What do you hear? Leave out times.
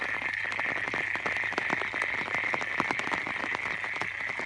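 A chorus of many frogs calling together in a steady, unbroken drone, over a light crackling patter of rain.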